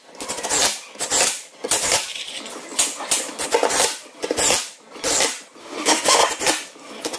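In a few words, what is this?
cordless drill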